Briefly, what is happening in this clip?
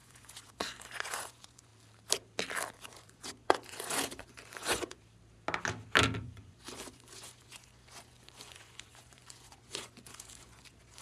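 Glitter slime being peeled out of a container and stretched and squeezed by hand, giving irregular sticky crackles, pops and tearing sounds.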